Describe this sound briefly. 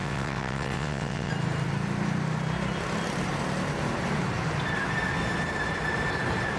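Road traffic at a busy city intersection: cars and city buses passing in a steady, continuous low rumble of engines and tyres.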